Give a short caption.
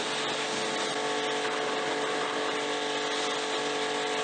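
Pressure washer running steadily, its motor and pump humming under the hiss of the water jet rinsing the car's paintwork.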